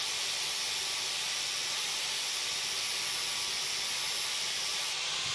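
Handheld angle grinder running steadily with its disc held against the steel edge of a lawn mower blade, a continuous high hiss of abrasive grinding metal. The edge is being ground down to remove a nick.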